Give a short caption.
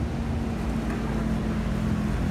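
Airbus A320neo's CFM LEAP-1A turbofans passing high overhead.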